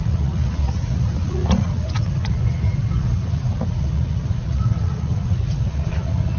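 Outdoor background: a constant high-pitched insect drone over a steady low rumble, with a few faint clicks.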